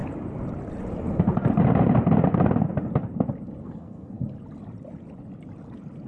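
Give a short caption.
Distant fireworks: a rapid series of sharp booms echoing and rumbling.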